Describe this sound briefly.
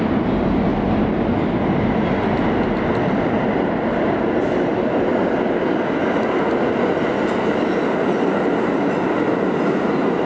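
R46 New York City subway train running along the track, a steady loud rumble of steel wheels on rail.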